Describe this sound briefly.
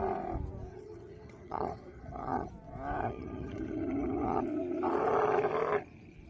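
Female dromedary camel, couched under a mounting bull, giving a series of loud, harsh calls in a row with short breaks.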